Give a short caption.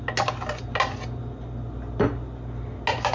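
Metal spoon scraping and tapping thick hummus out of a plastic mini food-processor jar into a ceramic bowl: irregular clinks and scrapes of spoon on plastic and china.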